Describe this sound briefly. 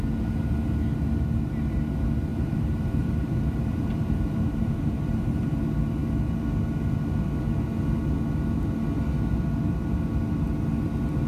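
Cabin noise of a Boeing 737-700 climbing after takeoff: its CFM56-7B turbofan engines at climb power make a steady, loud rumble with several steady tones above it.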